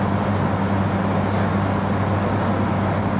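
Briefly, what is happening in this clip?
Steady droning hum of an ATR turboprop cockpit in flight, two low hum tones over an even wash of noise, unchanging throughout.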